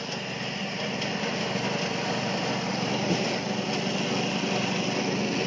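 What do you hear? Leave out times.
Small petrol engine running steadily with a hum.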